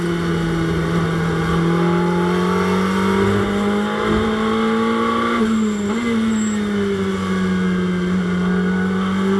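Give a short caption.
Ferrari 488 GT3's twin-turbocharged V8, heard from inside the cockpit at racing speed. The revs sink and climb slowly through corners, with a few sudden steps in pitch at gear changes.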